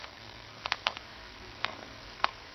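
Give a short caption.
Three-rail toy train locomotive running on tinplate track, a steady high-pitched whir of its motor and wheels.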